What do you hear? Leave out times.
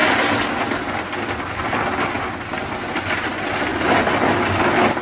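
Water softener salt pellets pouring from a plastic bag into a plastic brine tank.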